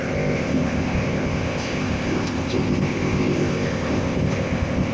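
Road and engine noise heard inside a moving car's cabin: a steady low rumble with a faint steady hum above it.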